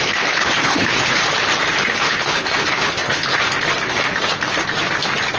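Audience applauding. It breaks out suddenly and holds strong for a few seconds, then slowly dies down.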